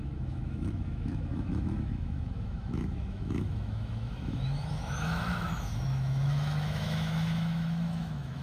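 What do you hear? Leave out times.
Pickup truck engine at a drag strip.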